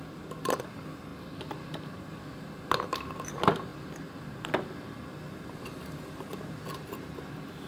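Chunks of porous lava rock knocking and scraping as they are handled, set down on a wooden table and dropped into a crucible: a few sharp knocks and small clicks, the loudest about three and a half seconds in.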